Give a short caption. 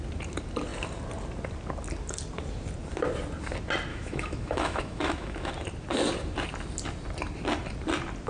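Close-up chewing and mouth smacking from eating the last bits of instant noodles and tofu, with a wooden spoon scraping and tapping the plate. Sharp clicks are scattered throughout.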